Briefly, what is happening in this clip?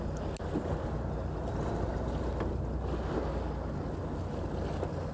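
Fishing boat's engine running with a steady low drone, with wind on the microphone and waves.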